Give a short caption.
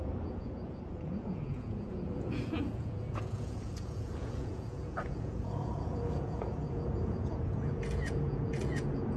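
Indistinct voices talking and laughing over a steady low rumble, with a few faint clicks.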